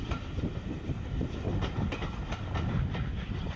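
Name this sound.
train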